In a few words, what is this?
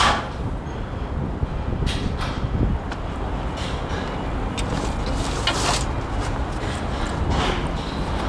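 footsteps on metal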